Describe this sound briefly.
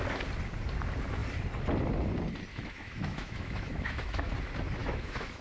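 Wind buffeting the microphone of a camera riding on a downhill mountain bike, with the bike clattering and rattling over rough, rocky trail in an irregular stream of knocks.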